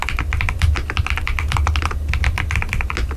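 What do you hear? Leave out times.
Typing on a mechanical keyboard fitted with lubed Holy Panda V1 tactile switches.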